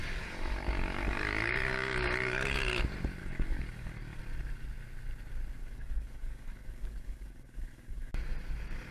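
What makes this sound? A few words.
dirt bike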